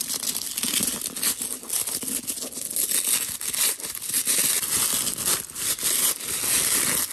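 White tissue paper being crinkled and torn off a gift box by hand: continuous rustling with many sharp crackles.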